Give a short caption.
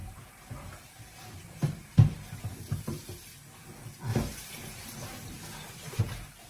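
Dishes and cutlery being washed by hand in a kitchen sink.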